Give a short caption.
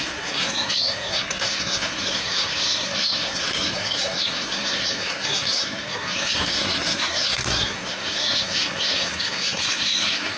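Zebra finches calling in a cage: a steady stream of many short, high chirps.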